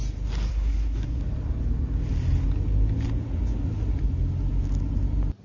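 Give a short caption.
Low, steady rumble of a car, heard from inside the cabin.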